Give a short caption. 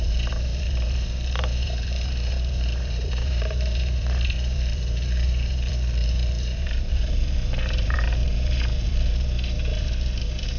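Steady low droning hum made of several even tones.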